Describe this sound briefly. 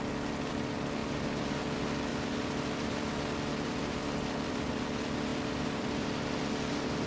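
Powered paraglider's engine and propeller running steadily in cruising flight, one unchanging engine note.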